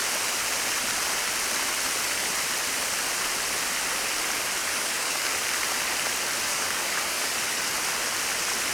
Paris, fontaine Rotonde de la Villette
Fontaine place de la Rotonde de la Villette - Paris, 10eme (Jaurès)